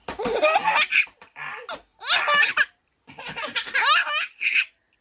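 A baby laughing in several loud bursts, stopping a little before the end.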